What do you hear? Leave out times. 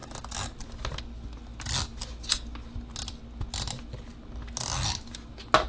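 Paper and a sticker being handled and pressed onto a planner page: scattered light rustles and taps.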